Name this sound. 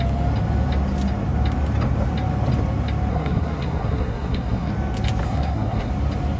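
vehicle engine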